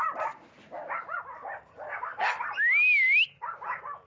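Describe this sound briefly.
Chihuahua puppies barking in a rapid run of short, high yips.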